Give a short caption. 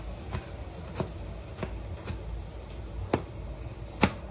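Chef's knife dicing tomatoes on a plastic cutting board: about a dozen sharp, irregularly spaced taps of the blade hitting the board, over a low steady hum.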